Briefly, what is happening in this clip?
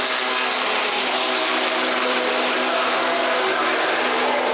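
Race car engines running in the pit lane, several at once.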